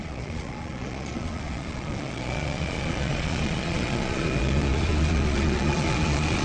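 A low, steady engine hum, like a vehicle running, growing louder about halfway through.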